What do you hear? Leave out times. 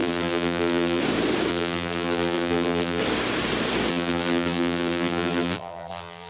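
Steady, loud rush of water churned by whirlpool jets.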